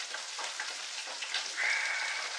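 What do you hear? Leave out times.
Crab wontons deep-frying in oil in a home deep fryer: a steady crackling sizzle with many small pops.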